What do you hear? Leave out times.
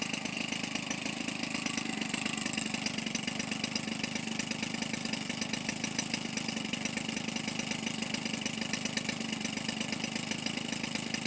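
Converted Weedeater Featherlite 25cc two-stroke trimmer engine with a gutted muffler, running steadily and smoothly on a test bench while turning a propeller.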